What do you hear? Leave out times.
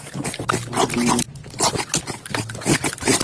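A dog licking and snuffling right against the phone's microphone: a fast, irregular run of close-up smacks and sniffs.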